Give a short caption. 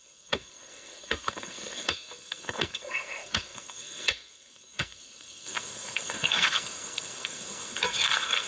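Short-handled folding entrenching tool chopping into clay soil.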